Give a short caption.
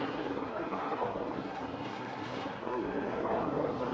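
Westland Sea King helicopter flying low overhead: the main rotor and its twin Rolls-Royce Gnome turboshaft engines make a loud, steady noise.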